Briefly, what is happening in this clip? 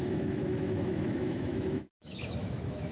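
Steady low outdoor background noise.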